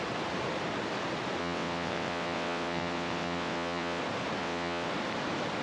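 Water rushing steadily in a stream running high after rain.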